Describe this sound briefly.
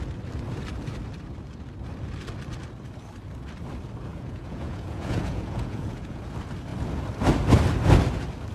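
Wind buffeting a mountaineering tent.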